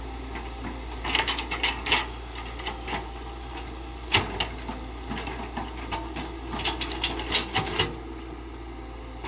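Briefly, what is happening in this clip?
Caterpillar 312BL hydraulic excavator's diesel engine running steadily under working load.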